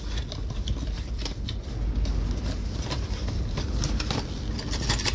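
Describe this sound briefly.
Cardboard box handled and rustled as an LED work light is worked out of its packaging.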